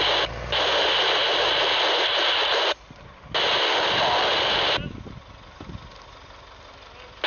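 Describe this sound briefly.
Diesel engine of a Caterpillar skidder fitted out as a fire engine, running steadily.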